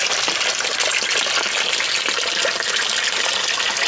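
Water from a village fountain's tap pouring steadily and splashing into a shallow concrete basin, with a constant fine spatter.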